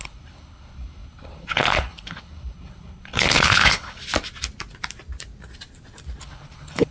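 A tarot deck being handled and shuffled: two short, louder riffling bursts about one and a half and three and a half seconds in, with faint card clicks and taps between them.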